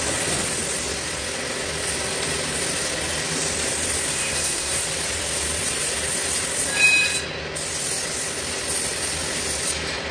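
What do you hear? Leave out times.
Air-fed gravity-feed paint spray gun hissing steadily as it sprays paint onto car body panels, over a steady low hum. The hiss drops out briefly a few times.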